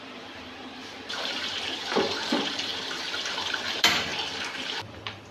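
A metal wok set down on a gas stove with a couple of knocks, then one sharp click of the burner's igniter as the gas is lit, over a steady rushing hiss that starts and stops abruptly.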